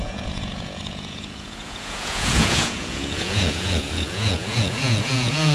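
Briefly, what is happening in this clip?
Chainsaw cutting palm wood.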